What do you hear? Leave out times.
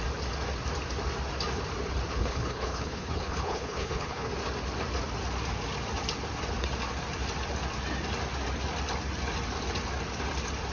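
Steady rain falling, an even hiss, with a few louder single drips now and then.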